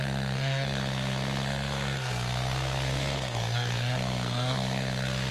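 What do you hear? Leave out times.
Two-stroke chainsaw running at high revs and cutting into a coconut trunk, its engine pitch dipping under load and picking back up several times.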